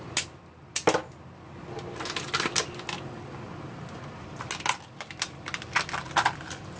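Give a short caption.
Kitchen shears snipping through Dungeness crab legs and shell.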